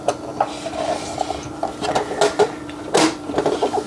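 Hard plastic clicks and knocks from a plastic CRT-monitor-shaped diskette holder being handled. Floppy disks are pushed into its slots, then its front is pushed shut, with the loudest knock a little after three seconds in. A faint steady hum lies underneath.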